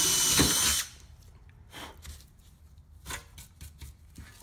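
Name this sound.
power drill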